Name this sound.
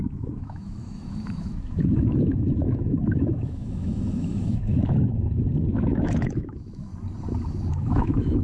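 scuba regulator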